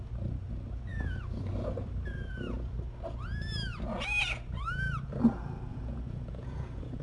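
Kitten mewing high-pitched cries, about seven calls that fall or rise and fall, the loudest about four seconds in, as it is lifted by hand. A short thump about five and a half seconds in.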